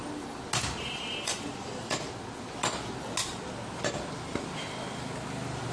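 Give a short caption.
Cleaver chopping goat meat on a wooden stump chopping block.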